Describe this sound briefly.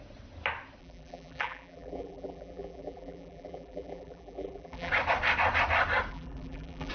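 Kitchen knife cutting on a wooden chopping board.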